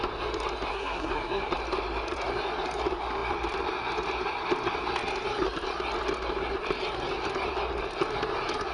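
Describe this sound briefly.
The wheels of a G-scale garden-railway train roll steadily along the track, a continuous grinding rumble with frequent small irregular clicks. It is heard up close through a camera riding on the flat wagon that the LGB Stainz locomotive pushes.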